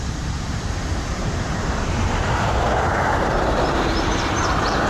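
A vehicle passing on the road: a steady low rumble with a tyre hiss that swells from about halfway through and is still rising at the end. A few faint short high chirps come near the end.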